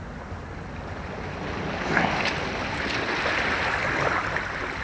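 Sea waves washing against the rocks of a breakwater, a steady rushing wash that swells about two seconds in.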